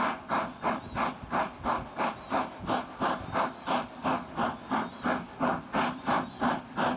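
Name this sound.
steam locomotive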